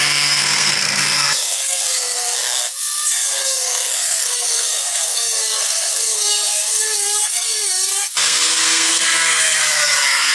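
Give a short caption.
A few light knocks and clinks as a steel table saw blade is handled on a workbench.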